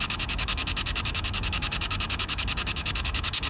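SB7 spirit box sweeping through radio stations: a steady, fast chopping hiss of static at about ten pulses a second.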